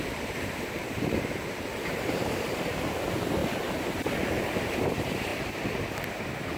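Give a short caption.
Ocean surf washing onto a beach, a steady rush that swells louder a couple of times as waves break, with wind buffeting the microphone.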